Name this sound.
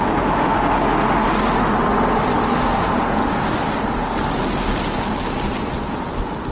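car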